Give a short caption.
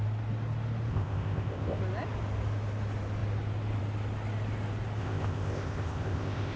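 A boat's motor running steadily with a low, even hum, over the rush of water and wind.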